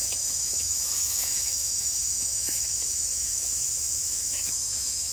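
Steady, high-pitched drone of a forest insect chorus, with a low rumble beneath it.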